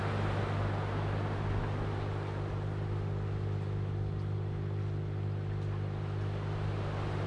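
A running engine's steady low drone that does not change in pitch, with an even hiss of wind and water behind it.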